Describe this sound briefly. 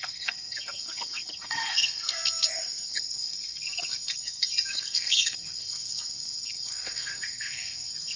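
Farmyard poultry calling as a mixed flock feeds: scattered clucks and short calls.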